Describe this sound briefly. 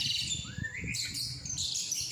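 Caged mynas and lovebirds chirping and squawking, many short overlapping calls with some rising whistles.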